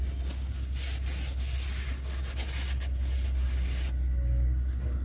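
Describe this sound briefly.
Paper towel rubbing and wiping inside the open fuel tank selector valve, mopping up lubricant, in repeated scratchy strokes with short pauses between them. A steady low rumble sits underneath.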